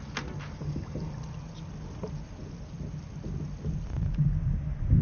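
Low rumble of wind and water around a kayak, with a few sharp clicks in the first half second and louder dull thumps from about four seconds in, as a wire crab pot is handled above the boat.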